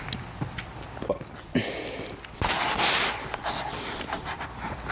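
Scattered sharp clicks and knocks, the sharpest about a second and a quarter in and again about two and a half seconds in, followed by a brief rustle.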